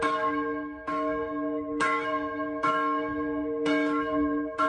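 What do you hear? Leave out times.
Two bronze church bells swinging and ringing in the tower.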